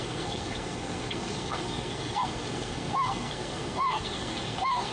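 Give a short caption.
Wild birds calling: scattered high chirps and trills.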